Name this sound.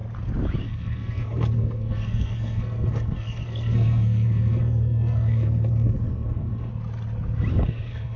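trolling motor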